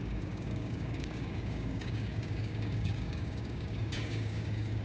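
Steady low mechanical hum of rooftop refrigeration machinery running, with a single short click about three and a half seconds in.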